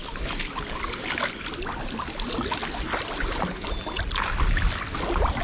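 Reservoir water sloshing and splashing close to the microphone, with irregular small splashes and trickles, as men wade chest-deep handling a wet cast net.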